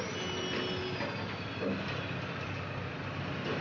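A few short clunks as a split air-conditioner outdoor unit is handled and set onto its wall bracket, over a steady background noise.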